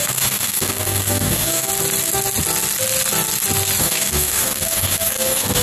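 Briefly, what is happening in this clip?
Okonomiyaki batter of shredded cabbage and corn frying on a hot griddle: a steady sizzle with occasional sharp ticks.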